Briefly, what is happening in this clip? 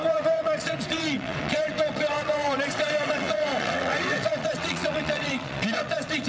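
Motocross bike engines revving up and down on the track, mixed with a commentator's voice and crowd chatter.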